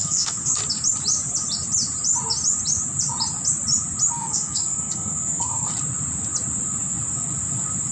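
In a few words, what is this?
bird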